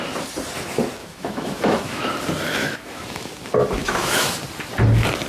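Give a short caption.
Footsteps and the rustle of a towel and clothes being carried.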